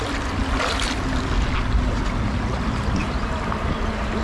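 Outdoor river ambience: low wind and water rumble with a faint steady drone that sinks slightly in pitch, and a few brief crackles or splashes about a second in and near two seconds.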